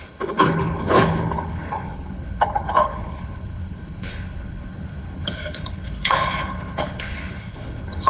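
Small plastic toy pots, lids and a toy kettle being handled: light, irregular clicks and taps as lids are lifted off and fitted back and pieces are set down on a mat, with a few sharper clicks in the second half.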